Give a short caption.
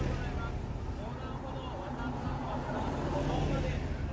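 Full-size city buses driving out of a terminal one after another, their engines running with a low hum under road noise. Voices are faint in the background.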